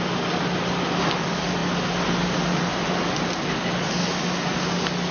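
Vegetables sizzling in a sauté pan on a commercial gas range, over a steady kitchen background noise with a constant low hum. A few faint clicks as pans are handled.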